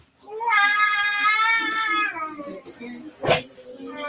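A long, high, drawn-out cry held for about two seconds, dipping in pitch as it fades, followed near the end by a single sharp click.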